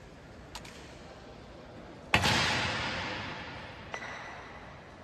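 A single loud bang about two and a half seconds in that rings out with a long echo, with a few faint clicks before and after it.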